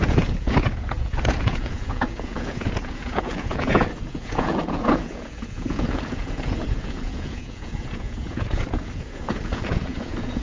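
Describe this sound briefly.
YT Decoy carbon e-mountain bike ridden along a dirt forest trail: tyres rolling over the ground with frequent rattles and knocks from the bike. A heavy rumble of wind on the camera microphone runs underneath.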